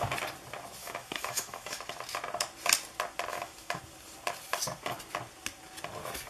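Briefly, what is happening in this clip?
A Pokémon trading card being worked into a plastic card protector by hand: scattered rustles, taps and small clicks of card and plastic handling.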